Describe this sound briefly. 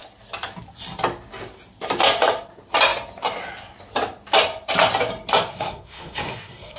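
Perforated aluminium heat-sink assembly of a power amplifier being handled and set down against its metal chassis: irregular metallic clanks and rattles.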